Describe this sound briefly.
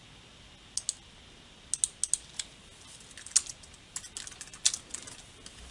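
Typing on a computer keyboard, with mouse clicks.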